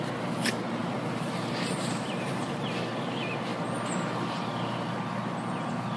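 Outdoor ambience: a steady background hum with scattered small bird chirps throughout, and one sharp click about a second in.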